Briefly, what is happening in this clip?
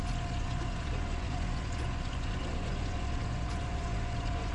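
Boat motor running steadily while the boat trolls, a low hum with a steady high whine over it.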